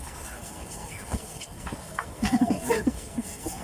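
Hands rubbing and patting plastic wrap over a wet acrylic-painted canvas, a soft crinkling rub, with a short wordless vocal sound from a child about two and a half seconds in.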